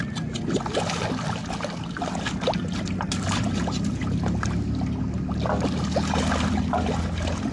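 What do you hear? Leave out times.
Hands splashing and sloshing in shallow muddy water while groping for fish, with irregular splashes and water dribbling off, over a steady hum.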